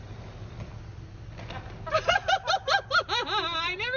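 A woman laughing in a quick run of high-pitched giggles that starts about halfway through, over the low steady hum inside an idling car.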